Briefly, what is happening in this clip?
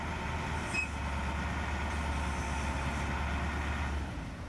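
Caterpillar 3208 V8 diesel of a digger derrick truck running under hydraulic load as the boom is lowered.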